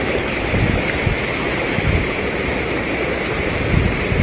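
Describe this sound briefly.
Fast-flowing river water rushing steadily.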